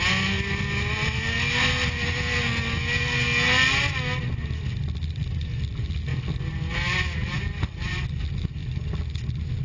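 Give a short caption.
Folkrace car's engine heard from inside the cabin, running hard at racing pace, its pitch rising and falling with throttle and gear changes and dropping briefly a few times.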